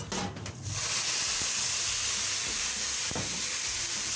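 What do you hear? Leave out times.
Hot milk poured into a pan of vermicelli fried golden in ghee.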